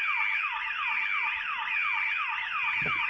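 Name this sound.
gas explosion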